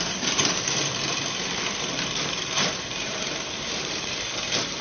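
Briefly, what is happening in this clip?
H0-scale model streetcar with two trailers running: the small electric motor's steady whine with the wheels clicking over rail joints and points, and a few sharper clicks scattered through.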